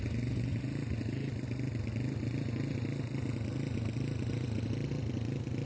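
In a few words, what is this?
motorcycle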